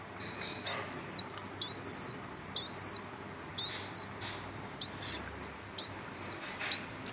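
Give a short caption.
Nestling pigeon chirping without pause.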